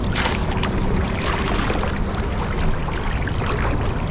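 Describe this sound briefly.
Water sloshing around the legs of a person wading through shallow river water, with a few louder splashes.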